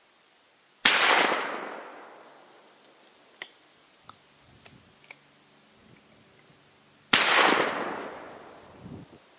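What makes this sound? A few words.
shotgun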